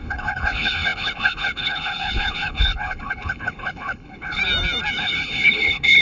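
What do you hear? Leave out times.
Chorus of snow goose calls.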